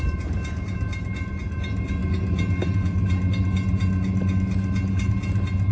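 Railroad crossing bell ringing in rapid, even strokes, over the low rumble of an approaching freight train led by a GE ES44AH diesel locomotive. The rumble grows a little louder toward the end.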